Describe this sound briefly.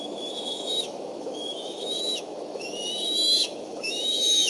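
Juvenile bald eagle calling.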